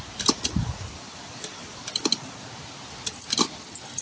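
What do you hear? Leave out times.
Light metallic jingling and clicking from a small dog's leash clip and collar as the dog moves about on the leash, coming in a few short bursts.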